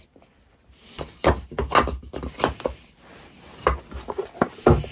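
Wooden boards and blocks knocked and set down on a workbench while being handled and fitted together: a series of short, sharp wooden clacks, the loudest near the end.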